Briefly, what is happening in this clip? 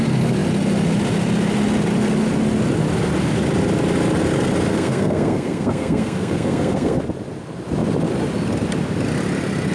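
Rush-hour street traffic heard from a moving motorcycle: a steady mix of engine and road noise from the bike and the vehicles around it.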